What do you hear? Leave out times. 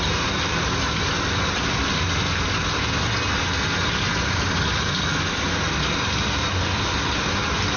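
Water spraying steadily from a handheld grooming-tub sprayer, rinsing shampoo off a small dog's coat.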